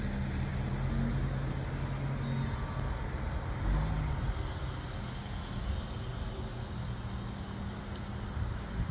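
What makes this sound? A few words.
car engine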